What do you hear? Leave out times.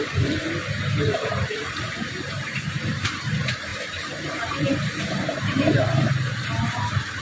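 Steady running and splashing of aquarium water from the tank's filter circulation.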